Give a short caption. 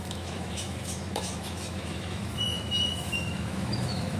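Kitchen scissors snipping green chillies into a bowl of gram-flour batter mix.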